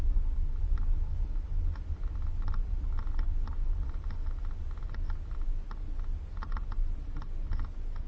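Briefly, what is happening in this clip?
Suzuki Jimny driving on a rough dirt road.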